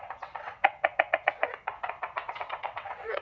紅瓦厝山居民宿, Puli Township - Small ecological pool
Frogs chirping, Small ecological pool
Zoom H2n MS+ XY